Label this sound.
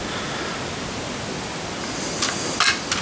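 handling noise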